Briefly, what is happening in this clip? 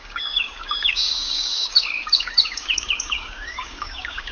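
Birdsong: several birds chirping and trilling over a faint hiss.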